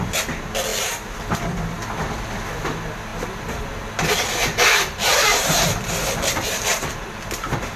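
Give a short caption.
Vertical oil pouch packing machine running, with scattered ticks and irregular spells of loud hissing.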